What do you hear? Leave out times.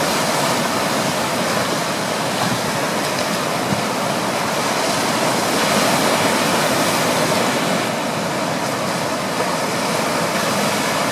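Small waves breaking and washing up on a sandy beach.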